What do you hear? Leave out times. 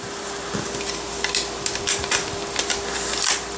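Hard plastic clicks and taps as a BlackBerry Passport is pressed into a two-part Seidio Surface case and the halves snap together.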